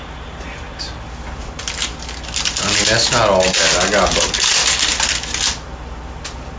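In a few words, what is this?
card pack wrapper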